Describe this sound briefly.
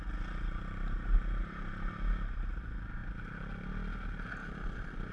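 Pit bike with a 160cc YX single-cylinder four-stroke engine running under throttle on a dirt trail.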